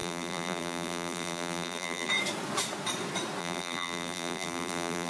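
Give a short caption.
Kitchen clatter: a handful of sharp clinks and knocks of utensils and dishes, a couple of them ringing briefly, over a steady background hum.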